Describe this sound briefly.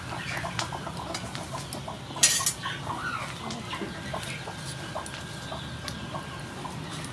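Pan of water simmering with sea mushrooms in it, a steady run of small bubbling ticks, with chickens clucking in the background.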